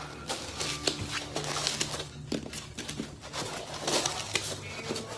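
Cut foam insert layers in a gun case being handled, rubbing and scraping against each other and the case: an irregular run of short scuffs and crinkling rustles.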